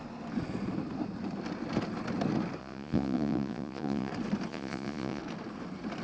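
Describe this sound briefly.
Dog sled runners sliding over hard snow and ice: a steady rumbling scrape with occasional small knocks, and wind on the microphone.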